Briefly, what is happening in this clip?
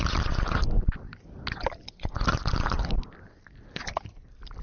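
Close-miked ASMR trigger sounds: a dense, uneven run of small clicks and scratchy, crackly noises with no voice.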